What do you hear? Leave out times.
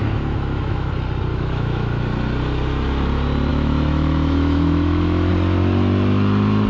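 Fantic Caballero 500's single-cylinder engine running under way. Its pitch climbs as it accelerates and drops back several times through the gears and bends.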